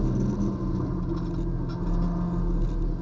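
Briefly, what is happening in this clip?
Race car's engine heard from inside the cabin, running hard around a lap, its pitch climbing and dropping again and again with throttle, braking and gear changes.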